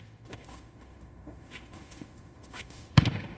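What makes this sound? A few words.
basketball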